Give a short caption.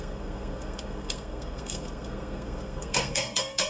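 Metal tongs clinking against a cast-iron Dutch oven while stirring chicken in liquid.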